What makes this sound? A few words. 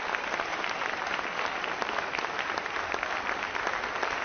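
applause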